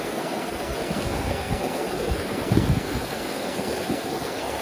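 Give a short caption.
Shallow mountain stream rushing and splashing over rocks in a steady wash of water noise.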